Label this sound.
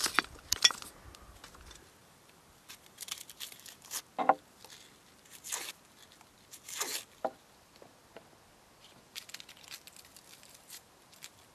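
food preparation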